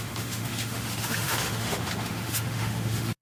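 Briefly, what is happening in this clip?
A steady low engine hum, with scattered knocks and scrapes as a fluke is brought up onto wooden dock planks.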